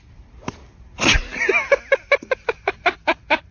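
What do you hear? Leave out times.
A drink can cracked open with a short hiss, a sharp click, and a loud hit.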